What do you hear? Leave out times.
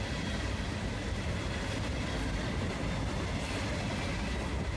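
Freight cars of a long CSX train rolling steadily past, steel wheels running on the rails, with a faint high steady whine over the rumble.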